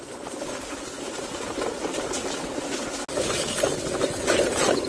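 Footsteps of someone walking on a paved lane, over a steady rushing noise; after a short break about three seconds in, the noise grows louder and the steps stand out more.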